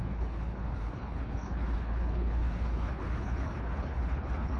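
Steady outdoor background noise with a heavy low rumble, like traffic or wind on the microphone, cutting off suddenly near the end.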